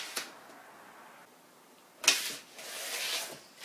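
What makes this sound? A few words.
paper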